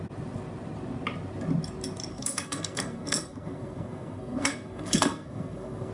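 Small steel nuts and washers clinking as they are unscrewed from the engine-mount bracket bolts and set down on a table, in scattered sharp clicks, with a louder clatter near the end.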